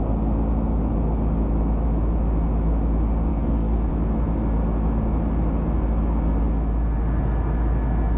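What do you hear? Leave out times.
Steady airliner cabin noise inside a Boeing 767-300: a loud, constant low rumble of engines and airflow with faint steady whining tones.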